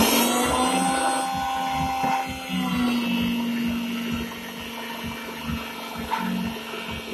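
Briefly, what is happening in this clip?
Tesla Model S electric motor running at steady speed on a test spin-up, giving a steady whine.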